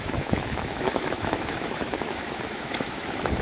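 Heavy rain falling steadily: a dense hiss with many close drops ticking irregularly.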